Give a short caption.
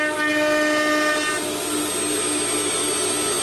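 Blue Elephant ELE2030-4 ATC CNC router's spindle whining steadily as its bit cuts a wooden board.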